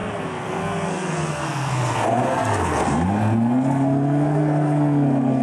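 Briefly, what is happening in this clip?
Classic Mini rally car passing close on a gravel stage.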